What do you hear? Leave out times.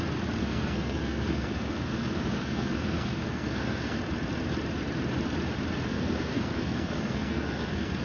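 Heavy diesel engines of a tracked road paver and the dump truck feeding it, running steadily with a low, even drone.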